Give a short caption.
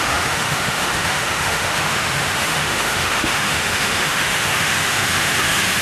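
A Bachmann model freight train running along the layout track: a steady hiss and hum of the model's wheels and motor. Rapid fine clicking comes in as the intermodal container wagons pass.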